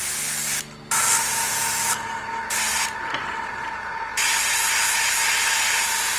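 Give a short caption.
Airbrush spraying acrylic paint: several short hissing bursts of air and paint with brief pauses between them.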